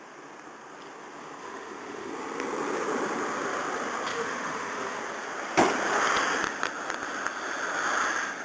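Nissan Skyline C10 'Hakosuka' engine running and building up in loudness, heard as a harsh rushing noise through a phone's small microphone. A sharp bang comes about five and a half seconds in, followed by a few sharper crackles before the sound eases near the end.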